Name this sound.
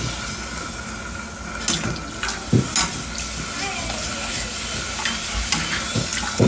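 frying oil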